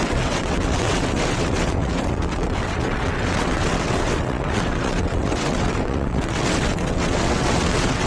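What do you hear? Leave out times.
Storm wind buffeting the microphone over heavy, rough sea: a loud, steady roar of wind and breaking waves.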